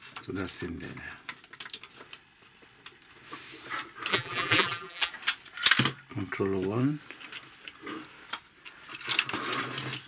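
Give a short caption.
Hard plastic parts of a hydraulic robot arm kit clicking and rattling as they are handled and pushed into the plastic frame, with many short sharp clicks. A voice speaks briefly now and then.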